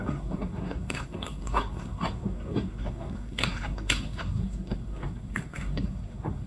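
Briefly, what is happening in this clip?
A person biting and chewing fried plantain and fried egg: faint, irregular crunches and mouth clicks.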